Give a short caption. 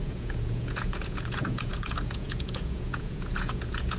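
Typing on a computer keyboard.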